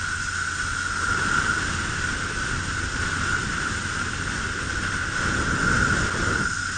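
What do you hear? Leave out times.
Muffled wind rush and low road rumble on a motorcycle helmet camera whose microphone is covered with tape, swelling and easing as the ride goes on, over a steady high hum.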